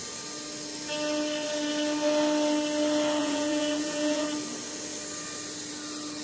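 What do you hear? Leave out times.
CNC router spindle running at a steady high pitch while its pointed bit carves a pattern into a chipboard panel, the cutting noise swelling and fading several times as the tool moves through the cut.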